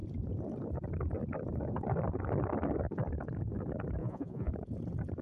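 Wind rumbling on the microphone over a rippled lake, with small waves lapping and splashing against the rocky shoreline.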